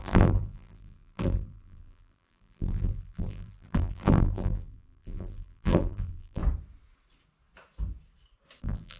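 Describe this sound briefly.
Cordless drill driving into the wood of a door frame in a series of short bursts with a high whine.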